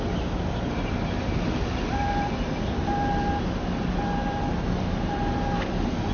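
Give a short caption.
Steady low rumble of a large container ship passing close by under its diesel main engine, mixed with open-air harbour noise.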